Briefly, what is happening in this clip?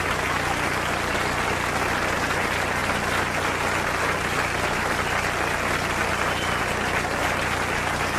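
Concert audience applauding steadily, with a few short calls from the crowd heard above the clapping.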